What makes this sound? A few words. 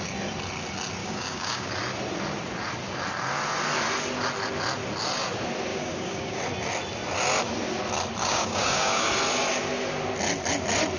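monster truck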